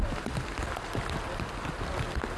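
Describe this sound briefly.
Steady heavy rain falling on umbrellas and rain gear, with many sharp, irregular drop hits close by.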